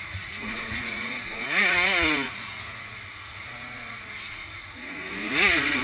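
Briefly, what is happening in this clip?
Kawasaki KX85 two-stroke motocross bike engine revving up and down repeatedly as it is ridden hard through the gears, with the throttle backed off now and then.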